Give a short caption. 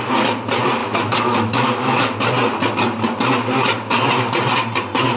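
Several barrel drums beaten with sticks together in a fast, continuous roll of dense strokes.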